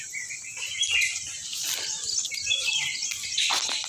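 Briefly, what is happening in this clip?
Birds chirping in short runs over a steady high-pitched insect drone, with a couple of sharp clicks.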